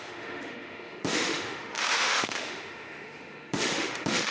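Fireworks going off: a sharp bang about a second in and two more close together near the end, each followed by about a second of hissing.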